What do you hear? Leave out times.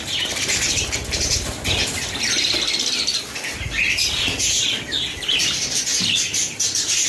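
A large flock of budgerigars chattering and chirping together, a dense, continuous high-pitched chatter of many overlapping short calls.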